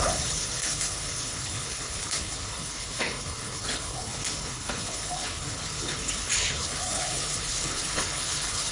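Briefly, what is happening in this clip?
Chopped onions frying in oil in a stainless steel wok over a gas flame: a steady gentle sizzle with scattered pops and ticks.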